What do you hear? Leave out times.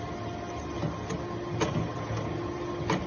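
TCM hydraulic metal-chips briquetting press running.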